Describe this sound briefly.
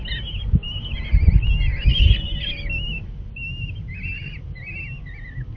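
Common kestrel chicks begging for food in the nest box, giving bursts of rapid, high chirping calls while the female feeds them. Low thumps and rumbles from the birds moving about in the wooden box come in now and then.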